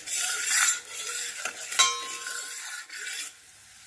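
Steel spoon stirring and scraping against a steel bowl of Thums Up cola boiled down to a thick, bubbling paste: a rasping scrape, with a sharp clink about two seconds in. It stops about three and a half seconds in.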